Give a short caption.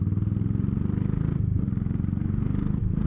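Royal Enfield Classic 500 single-cylinder engine running steadily while the motorcycle cruises at road speed, with a low, even beat. The bike is freshly serviced: oil changed, exhaust gasket replaced, and a broken rectifier plate that had caused heavy vibration renewed, and it now runs smooth.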